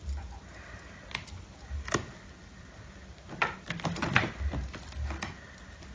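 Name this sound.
kitten paws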